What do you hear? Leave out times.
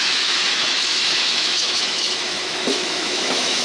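ICE T (DB Class 411) electric multiple unit rolling past along a station platform.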